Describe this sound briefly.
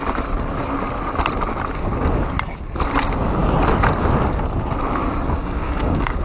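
Pivot Mach 6 full-suspension mountain bike riding fast down a rough dirt trail: tyres rumbling and rattling over the loose ground, with a low rumble throughout.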